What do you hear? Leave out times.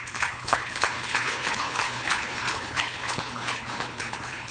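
Audience applauding.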